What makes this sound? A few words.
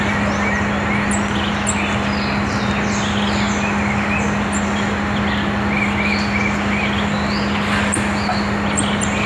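animal calls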